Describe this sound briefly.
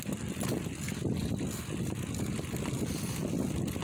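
Steady low rumble of wind buffeting the microphone and a knobby bicycle tyre rolling on a concrete path while riding, with a few faint clicks.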